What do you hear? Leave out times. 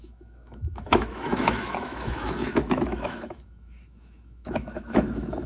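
Plastic toy garbage truck pushed by hand across a wooden floor.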